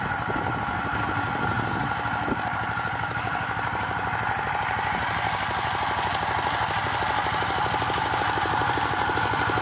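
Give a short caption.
Two-wheel power tiller's single-cylinder diesel engine running steadily under load with a fast knocking beat as its rotary tiller churns dry soil.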